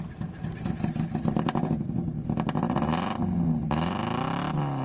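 Lifted NA Mazda Miata's four-cylinder engine running, then revved up and down a few times, its pitch rising and falling. The owner says the two middle cylinders share compression, so it runs weak, on what he calls two cylinders.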